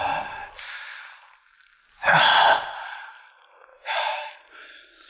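A man breathing hard in ragged gasps and heavy exhales, in four bursts. The loudest and harshest gasp comes about two seconds in.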